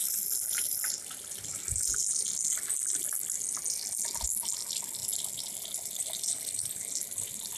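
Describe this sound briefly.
Tap water running into a small Armitage Shanks wall-mounted ceramic basin, splashing toward the drain.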